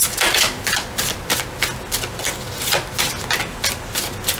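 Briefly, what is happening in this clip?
A deck of tarot cards being shuffled hand to hand.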